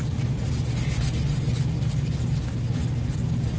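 Metal body-hammer head being wet-sanded by hand on soaked 600-grit wet/dry sandpaper: a soft, scratchy rubbing back and forth. A steady low hum runs underneath.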